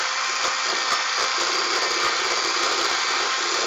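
Electric hand mixer running steadily, its beaters whisking egg whites into a stiff foam in a bowl.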